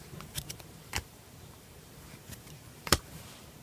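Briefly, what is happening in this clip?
Trading cards being flipped through by hand: a handful of faint, sharp clicks as cards are slid off the stack, with near silence in between.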